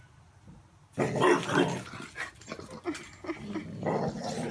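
A dog barking and growling in bouts, the loudest burst about a second in, followed by shorter, quieter grumbles.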